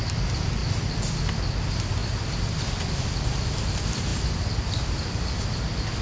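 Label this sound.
outdoor ambience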